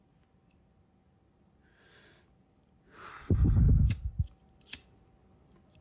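A faint drag on a lit smoke, then a loud exhale of smoke blown onto the phone's microphone: a low, breathy blast about three and a half seconds in. Two sharp clicks follow.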